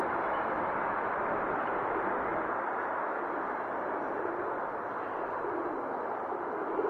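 City street ambience: a steady wash of traffic noise, with no single vehicle standing out.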